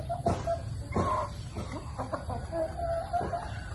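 Chickens clucking, a string of short clucks with a few drawn-out calls, over a steady low rumble.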